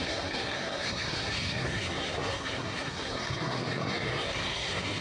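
Battery-powered Thomas & Friends Stepney toy engine running along plastic track, with a faint, steady whir from its small motor and wheels.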